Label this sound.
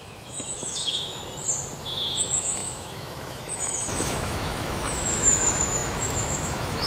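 birds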